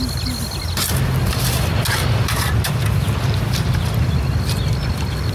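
Metal shovel blade chopping into wet mud and grass at a pond's edge: a run of sharp strikes starting about half a second in, a few more near the end, over a low steady rumble.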